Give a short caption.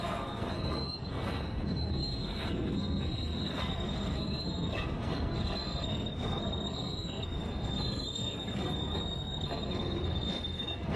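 Freight flatcars loaded with concrete ties rolling past on the rails. The steel wheels give a continuous high squeal that wavers slightly in pitch, over a steady rumble of wheels on track.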